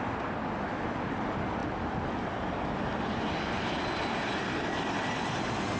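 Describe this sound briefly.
Jet airliners on final approach passing low overhead. An Airbus A320-family jet's engines whine and the whine drops steadily in pitch as it goes over.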